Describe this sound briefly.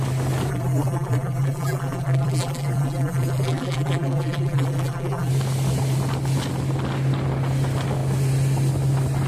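Motorboat engine running at a steady pitch, with a constant low hum. Wind buffets the microphone and water rushes past the hull.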